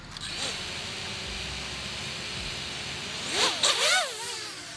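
FPV quadcopter drone's brushless motors and propellers spinning with a steady whine, then revving in quick throttle blips about three and a half seconds in as it lifts off, the pitch sweeping up and down sharply.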